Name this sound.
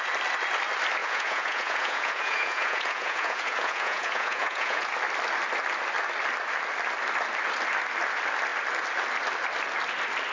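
applause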